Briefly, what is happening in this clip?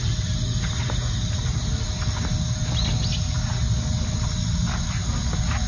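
Outdoor ambience of insects trilling steadily at a high pitch, with scattered short chirps and a constant low rumble beneath.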